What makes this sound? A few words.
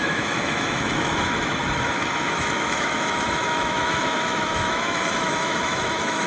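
RC car motor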